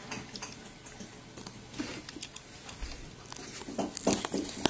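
Light clicks and knocks of plastic toy train cars being handled and fitted together, with a short, louder rustle near the end.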